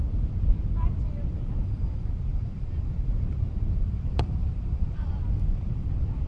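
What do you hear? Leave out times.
Steady wind buffeting the microphone.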